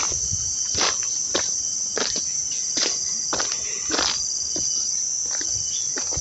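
Footsteps on a gravelly dirt track at a walking pace, about one to two steps a second, over a steady high-pitched drone of insects.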